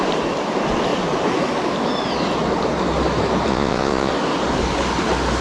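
River water rushing steadily over a rapid. A low rumble joins about halfway.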